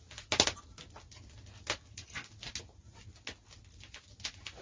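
Wood fire crackling, with irregular sharp pops; two loud pops stand out, one under half a second in and one near the end.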